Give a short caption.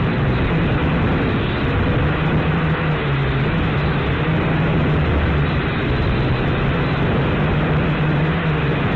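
Micro quadcopter's electric motors and propellers buzzing, heard close up through the onboard camera. The pitch keeps rising and falling as the quad manoeuvres.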